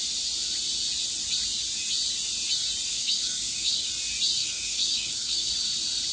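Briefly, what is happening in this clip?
A summer insect chorus.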